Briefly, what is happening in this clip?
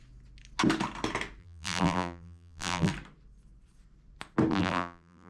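Plastic toy parts and toy shotgun shells handled in a cardboard box.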